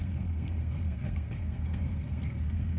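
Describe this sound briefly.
Steady low rumble aboard a drifting pontoon boat on a lake.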